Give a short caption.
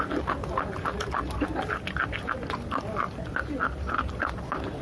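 Close-miked crunching and chewing of dried clay pieces coated in wet clay paste.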